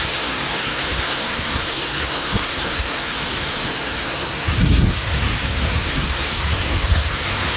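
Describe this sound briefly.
Heavy typhoon rain falling steadily, a dense even hiss.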